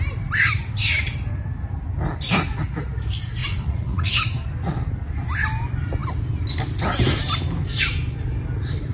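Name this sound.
animal calls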